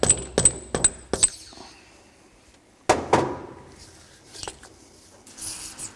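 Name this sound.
rubber mallet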